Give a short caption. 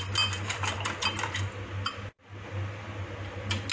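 Coil whisk beating raw eggs in a glass bowl.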